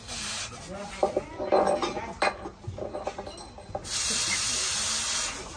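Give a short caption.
Hot forged axe head being quenched in a trough of water, hissing with steam in bursts.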